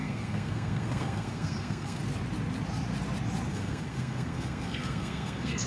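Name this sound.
forest ambience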